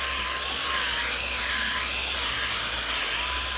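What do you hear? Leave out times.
8-inch orbital sander running under load, sanding down fibreglass body filler on sheet steel, its whine wavering as the pressure changes.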